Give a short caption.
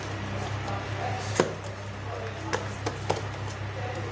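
Small cardboard product box being handled and turned over by hand: a few sharp taps and scrapes of card over a steady low hum of background noise.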